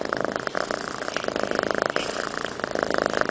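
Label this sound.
cat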